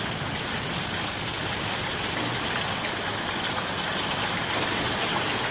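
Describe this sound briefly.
Steady rushing water: an even, unbroken hiss with no separate drops or strokes.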